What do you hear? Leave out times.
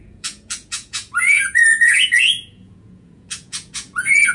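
White-rumped shama singing loudly in varied phrases.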